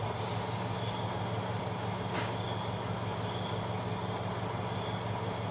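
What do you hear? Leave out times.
Night insects, crickets among them, chirping steadily: a short high chirp repeating at an even pace over a fine continuous trill. Under them runs a steady low hum, with a few faint ticks.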